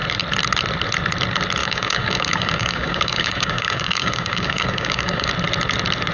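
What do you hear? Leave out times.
Touring motorcycle riding at a steady speed: the engine running evenly under wind and road noise from the wet road, with a rattle.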